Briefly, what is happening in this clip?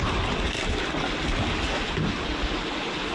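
Steady rushing background noise, with scattered light knocks and scuffles from two kittens playing on a concrete floor among a ball and plastic tubes.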